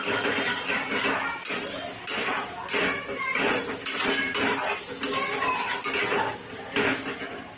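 Metal spatula scraping and clinking against a metal kadai as tomato and masala are stirred, in irregular strokes that thin out and quieten near the end.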